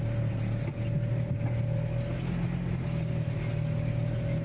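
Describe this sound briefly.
Polaris RZR side-by-side driving through a shallow creek.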